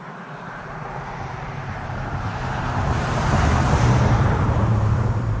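A road vehicle driving past: its engine and tyre noise grow louder, peak about three and a half seconds in, then fade away.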